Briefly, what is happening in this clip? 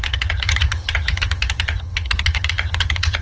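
Fast, continuous typing on an Akko ACR Pro 75 mechanical keyboard. It is built with a polycarbonate plate, full-length gaskets, case foam, hand-lubed Akko CS Jelly Black linear switches and lubed stabilizers, the spacebar holee-modded.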